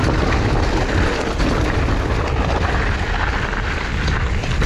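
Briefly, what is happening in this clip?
Wind buffeting the bike-mounted camera's microphone and mountain bike tyres rolling over a dirt singletrack, with scattered knocks and rattles from bumps in the trail.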